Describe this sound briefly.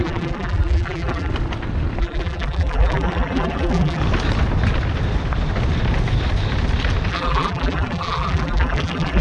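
Wind buffeting the microphone with a constant low rumble, over the rattle and clatter of a mountain bike ridden fast down a rough, rocky trail.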